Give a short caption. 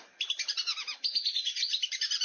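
Whistling duck calls played back as a hunting lure.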